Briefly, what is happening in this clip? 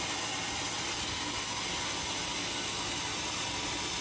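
Band sawmill cutting through a large teak log: a steady, noisy whine of the blade running in the wood.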